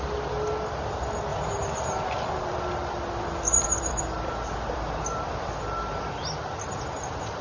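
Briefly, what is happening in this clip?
Small birds chirping with short, very high trills.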